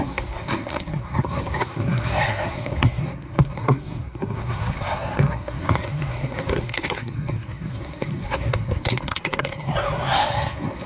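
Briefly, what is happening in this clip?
Scattered small clicks, knocks and scrapes of hands and parts being worked while fitting a heater core tube into place, with a few short rustling scrapes, over a low steady hum.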